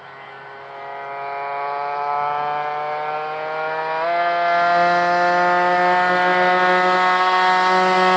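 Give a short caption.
Tuned Suzuki K50's 50 cc two-stroke single-cylinder engine accelerating through the gears.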